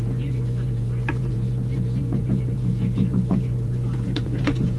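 Steady low hum with faint, scattered short clicks and light taps, more frequent in the second half.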